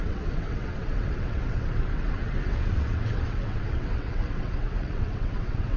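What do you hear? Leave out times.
City road traffic, with buses and other vehicles going by as a steady low rumble.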